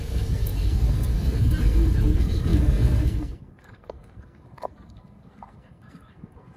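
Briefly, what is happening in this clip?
A woman laughs.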